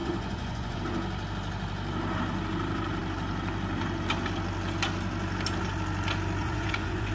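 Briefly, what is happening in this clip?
Tractor diesel engine running steadily under load while a rear-mounted flail mulcher shreds grass and brush.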